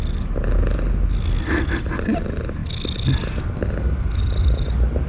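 Tabby cat purring steadily, a continuous low rumble.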